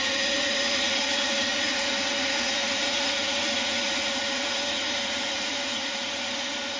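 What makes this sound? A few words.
vacuum cleaner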